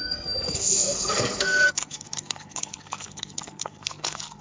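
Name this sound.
packaging machine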